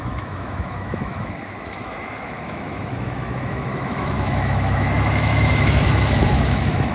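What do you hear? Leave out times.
2021 Honda Gold Wing's 1833 cc flat-six engine running at low speed as the DCT motorcycle circles through slow, tight turns.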